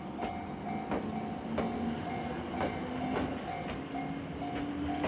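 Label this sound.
train crossing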